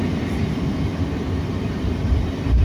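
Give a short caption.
Regional passenger train running, heard from on board.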